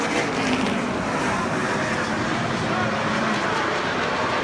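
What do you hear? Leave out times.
A field of late model stock cars' V8 engines running together in a pack, making a loud, dense engine note whose pitches bend up and down.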